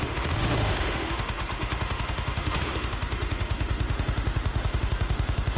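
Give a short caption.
Yamaha Majesty 125 scooter's single-cylinder four-stroke engine idling through a stainless aftermarket muffler.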